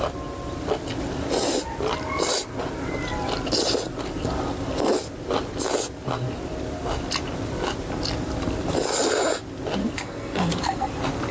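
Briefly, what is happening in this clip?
Close-miked slurping of rice noodles from bún bò soup: repeated short slurps with chewing between them.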